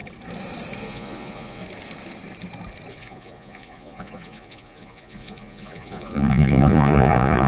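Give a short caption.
Scuba diver's exhaled bubbles gurgling out of the regulator, recorded underwater.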